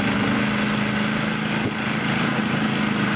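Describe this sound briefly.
Ariens two-stage snowblower's small gasoline engine running steadily under load while the machine throws snow out of its chute.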